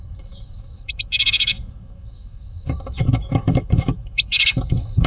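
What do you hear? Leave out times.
A tit at a wooden nest box's entrance hole, heard from inside the box: about five short, buzzy scolding calls, spread out, among clusters of scratching clicks and hollow knocks as its claws and bill work at the wood of the hole.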